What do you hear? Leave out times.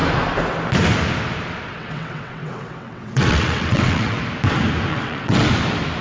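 Basketball bouncing on a hardwood gym floor.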